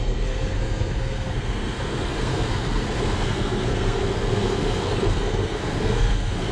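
Steady rush of airflow over the canopy and fuselage, heard inside the cockpit of an engineless ASW 20B sailplane in cruise flight. A thin tone slides slowly down in pitch and fades out about one and a half seconds in.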